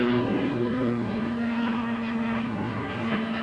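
A steady, low-pitched engine drone with an even hum, holding one pitch and fading slightly over the seconds.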